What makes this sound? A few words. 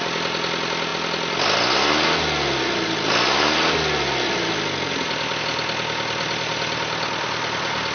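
tractor engine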